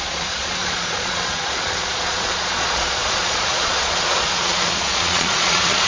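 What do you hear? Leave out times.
N-gauge model trains running on the layout's track: a steady hiss-like whir of motors and wheels on rail.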